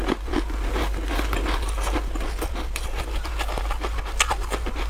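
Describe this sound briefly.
Close-up eating sounds: a crisp treat being bitten and chewed, a dense run of crunches and small crackles, over a steady low hum.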